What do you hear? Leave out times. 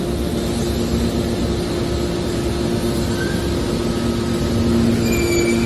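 Hydraulic scrap metal baling press running: a steady hum from its motor and hydraulic pump with a low rumble underneath.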